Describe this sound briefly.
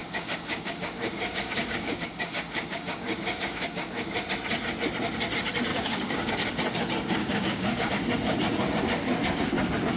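Bulleid Light Pacific No. 34028 Eddystone, a three-cylinder steam locomotive, working a train.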